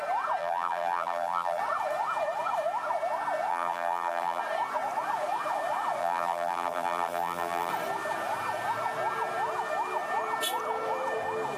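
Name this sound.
siren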